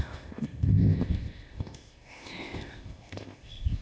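Footsteps crunching in snow close to the microphone: a few soft low thumps, the loudest about a second in, then quieter.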